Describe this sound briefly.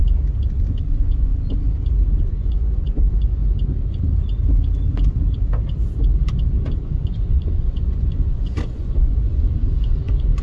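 Car driving in traffic, heard as a steady low rumble of engine and road noise.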